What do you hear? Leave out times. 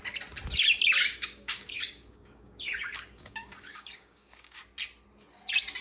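Several pet budgerigars chirping and chattering in short bursts with brief pauses between.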